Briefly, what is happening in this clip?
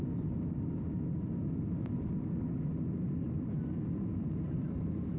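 Cabin noise inside an Airbus A320 climbing after takeoff: the steady low roar of the jet engines and rushing air, even and unbroken, with a faint thin whine above it.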